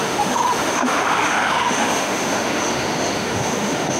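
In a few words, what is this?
insect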